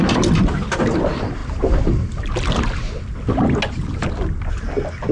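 Small boat rocking at sea: water slapping against the hull with wind on the microphone, and scattered knocks and clatters of gear as someone moves about on deck.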